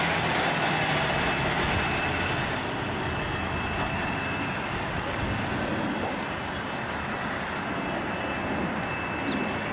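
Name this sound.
bus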